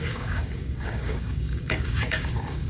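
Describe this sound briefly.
Fluffy slime made with foamy hair mousse being stirred with a spatula in a glass dish: soft squishing and fine crackling of the foam.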